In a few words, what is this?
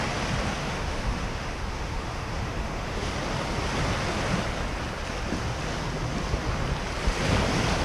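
sea waves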